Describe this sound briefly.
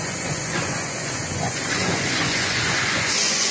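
Concrete batching plant machinery running: a steady mechanical din with hissing.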